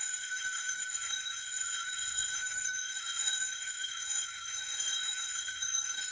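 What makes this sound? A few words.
sleigh bells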